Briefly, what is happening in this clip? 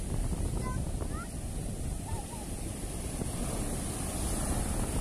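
Surf breaking on a sandy beach, mixed with steady wind buffeting the microphone.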